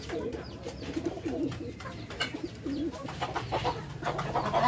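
Pigeons cooing over and over in low, wavering calls, with scattered light taps and clicks.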